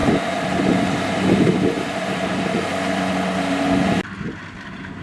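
Kubota DC70 rice combine harvester's diesel engine and threshing machinery running steadily at close range. About four seconds in, the sound drops suddenly to a fainter, more distant engine hum with wind rumbling on the microphone.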